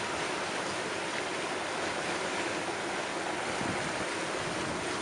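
Steady rush of water churned up in the foaming wake behind a moving boat.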